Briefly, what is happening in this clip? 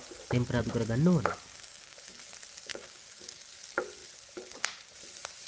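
Onions, green chillies, curry leaves and pandan leaves frying in oil in a non-stick wok, sizzling steadily while a wooden spatula stirs them with frequent light scrapes and taps.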